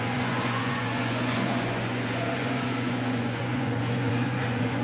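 Steady low machine hum that does not change, with faint indistinct voices underneath.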